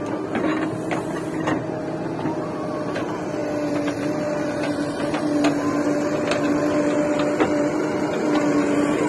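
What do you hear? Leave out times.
JCB 3DX backhoe loader's diesel engine running with a steady hum.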